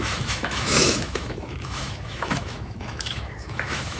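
A person chewing a crunchy tostada, faint and irregular, with one louder crunch about a second in.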